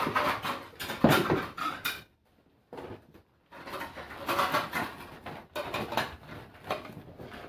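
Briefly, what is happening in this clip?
Newspaper and plastic wrapping rustling and crinkling in irregular bursts as packed items are handled and unwrapped, with short pauses and light knocks of a plastic container.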